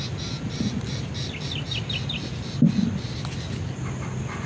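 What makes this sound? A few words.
field ambience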